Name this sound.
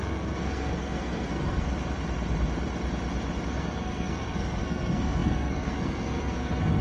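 bus engine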